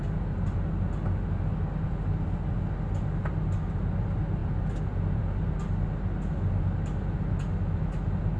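A steady low engine hum, with about a dozen sharp metallic clicks at uneven intervals.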